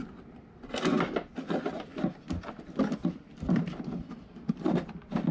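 Irregular clicks, rattles and rustles of a bundle of wires and a plastic control panel being pushed back into a wall opening by hand, starting about half a second in.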